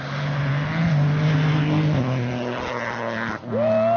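Rally car engine running hard on a stage road. Its note steps up about a second in, then falls away at about two seconds as the driver changes gear or lifts. The sound cuts off abruptly near the end and another engine comes in.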